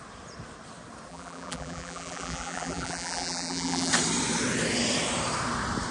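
A motor vehicle driving past on the road, its engine and tyre noise growing louder from about one and a half seconds in and staying loud until it cuts off suddenly at the end.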